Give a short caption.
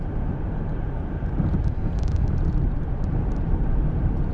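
Steady road and engine noise of a moving car, heard from inside the cabin.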